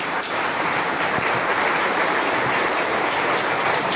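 Audience applauding, many people clapping at once at a steady level.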